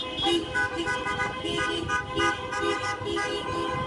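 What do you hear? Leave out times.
Many car horns honking at once in protest from a slow convoy of cars. Short, repeated toots overlap with longer held blasts in several different pitches.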